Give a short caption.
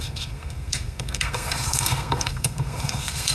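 A sheet of origami paper being folded and creased by hand on a table: soft rustling and fingertip rubbing, with scattered sharp clicks as the folds are pressed down.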